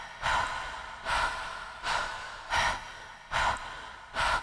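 A young woman's rapid, heavy breathing: about six sharp, even breaths a little under a second apart, each fading away, the sound of someone in distress.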